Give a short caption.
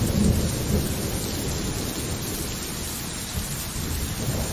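Steady rain with thunder.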